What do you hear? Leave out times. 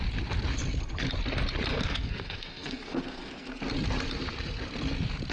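Mountain bike rolling down a rocky trail: tyres running over loose stones and gravel, with frequent sharp knocks and rattles over bumps and wind buffeting the microphone.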